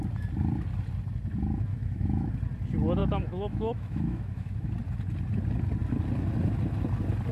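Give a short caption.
An ATV engine runs under load as the quad pushes through deep muddy water and bogs down.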